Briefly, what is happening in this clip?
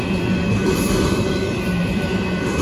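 Union Pacific double-stack intermodal freight train rolling past at a grade crossing: a steady rumble and clatter of container cars and wheels on the rails, with a steady high-pitched ringing tone over it throughout.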